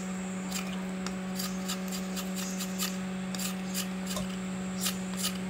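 Hand-held vegetable peeler shaving a firm vegetable into thin slivers: quick, repeated short scraping strokes, about two to three a second. A steady low electrical hum runs underneath.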